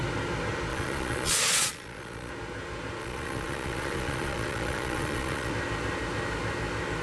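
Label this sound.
engine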